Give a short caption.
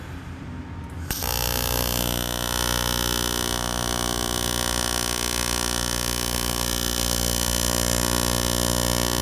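AC TIG welding arc on thick aluminum plate, run at 210 amps, 60 Hz and 85% balance on straight argon.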